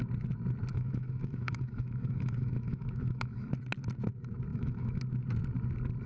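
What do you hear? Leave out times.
Steady rumble and rattle of a mountain bike riding a dirt trail, picked up by a camera mounted on the bike, with sharp clicks scattered throughout.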